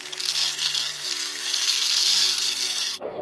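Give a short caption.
Moccamaster drip coffee maker brewing: the water heater hisses and sputters as it pushes boiling water up to the filter.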